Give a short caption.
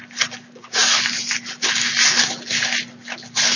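Paper napkin crinkling and rustling in irregular bursts as it is held and rubbed against the mouth.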